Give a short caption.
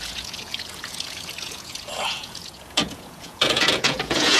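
Lake water lapping and sloshing around a man in the water at the boat's stern.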